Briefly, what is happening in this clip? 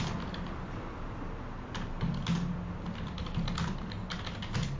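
Computer keyboard typing: irregular key clicks.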